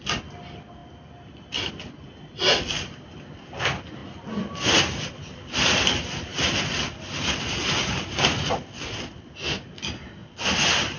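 Leafy greens being sliced against a boti, a curved blade fixed upright on the floor. It makes a run of irregular crisp cutting and rustling strokes from about one and a half seconds in, densest in the middle, that stops shortly before the end.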